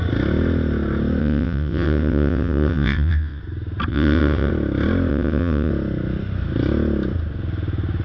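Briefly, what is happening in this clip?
Race car engine running hard under load.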